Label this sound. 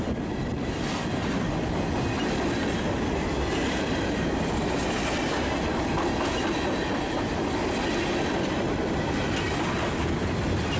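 freight train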